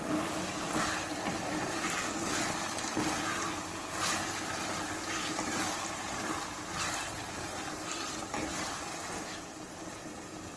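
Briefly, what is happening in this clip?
Minced beef keema sizzling in oil in a non-stick wok.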